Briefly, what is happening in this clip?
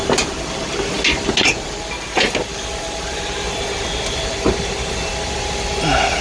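Sharp plastic clicks and knocks, about seven of them, as a Hyundai NF Sonata's front bumper cover is pulled and worked free of its mounting clips, over a faint steady hum.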